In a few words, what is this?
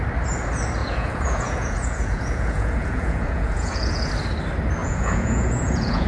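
bird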